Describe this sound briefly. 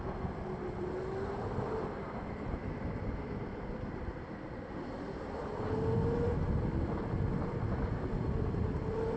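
Electric go-kart running at speed: its motor whine rises and falls in pitch as the kart speeds up and slows for the corners, over a heavy rumble of the kart on the concrete track.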